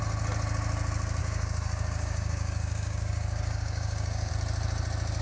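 1958 BMW R50's flat-twin engine idling steadily on its first run after a full restoration.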